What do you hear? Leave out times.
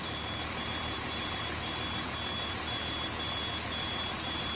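Dump truck's reversing alarm beeping steadily at one high pitch over its diesel engine.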